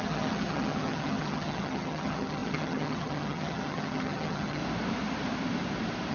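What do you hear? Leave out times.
JCB backhoe loader's diesel engine running steadily as the machine works the soil.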